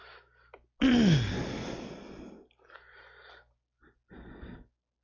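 A man's heavy sigh close to a headset microphone, about a second in: a breathy exhale whose voice falls in pitch and fades away over about a second and a half.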